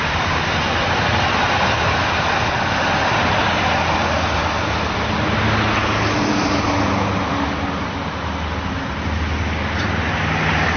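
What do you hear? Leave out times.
Duewag articulated tram running along ballasted track, a steady rumble mixed with road traffic noise and a low hum that shifts in pitch now and then.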